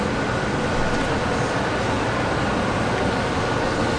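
Handheld heat gun blowing hot air over a vinyl phone skin to make its adhesive tacky: a steady fan rush with a thin steady whine. A short bump about a second in.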